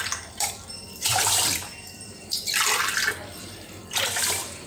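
Water poured from a jug into a stainless steel pot of washed rice and moong dal, in a few short splashing pours about a second apart.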